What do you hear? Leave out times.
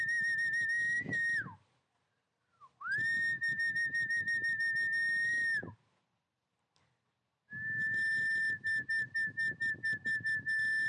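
Recorded snakehead fish-calling sound.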